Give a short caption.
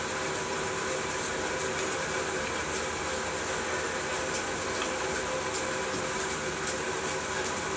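Aluminium-melting pit furnace running with a steady, loud drone from its forced-air flame.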